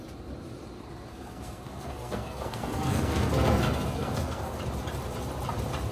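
Weima WL4 wood waste grinder running, its rotor grinding wood scraps with a steady rumble and a scatter of crackles from the chips. The grinding grows louder about two and a half seconds in and stays up.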